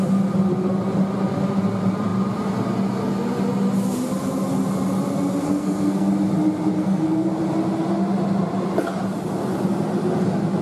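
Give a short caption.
Electric suburban train at an underground platform, giving out a loud, steady electrical hum.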